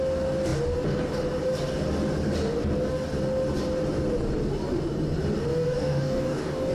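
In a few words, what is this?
robot weapon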